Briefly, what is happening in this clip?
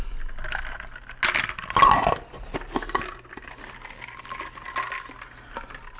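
A plastic straw tumbler being handled close to the microphone.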